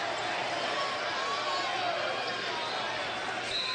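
Arena crowd chatter: a steady murmur of many voices in the stands, with no single voice or impact standing out.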